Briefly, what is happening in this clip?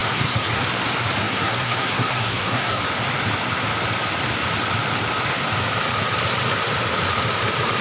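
Small forest waterfall swollen by heavy rain: muddy floodwater pouring over rock ledges and churning into the pool below, a steady rushing of water.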